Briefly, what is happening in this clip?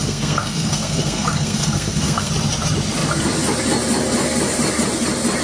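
Screw-factory machinery running steadily.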